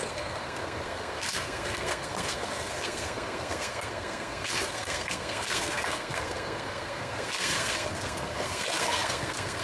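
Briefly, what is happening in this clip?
Scattered sharp knocks, more than a dozen at uneven intervals, over a steady background of running water.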